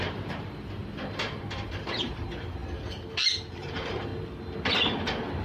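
A sun conure gives a few short, high squawks while being held and turned over in the hand; the two loudest come about three and four and a half seconds in.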